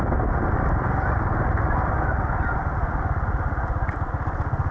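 Motorcycle engine running at low speed as the bike rolls along, a steady pulsing throb under road and wind noise; it eases off a little in the second half.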